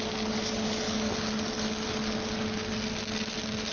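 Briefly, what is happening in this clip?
Steady hum with two constant tones under a broad hiss, from kitchen equipment running.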